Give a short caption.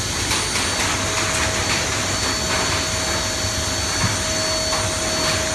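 Vacuum cleaner running steadily with a thin whine, its hose drawing the air out of an aluminium-foil barrier bag wrapped around a machine for vacuum packing, with scattered crackles.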